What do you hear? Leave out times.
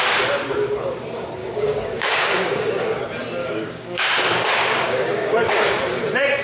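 Baseball bat hitting balls in an indoor batting cage.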